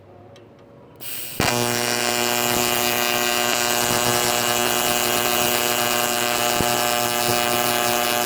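AC TIG welding arc from a Sanjoe TIG200 AC/DC welder filling a hole in aluminium: a steady, even buzz that strikes up about a second in and holds without change.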